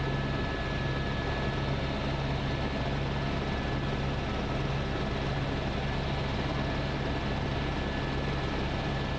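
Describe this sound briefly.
Helicopter in flight, heard from inside the cabin: a steady, loud rotor and engine drone with a couple of thin high whining tones over it.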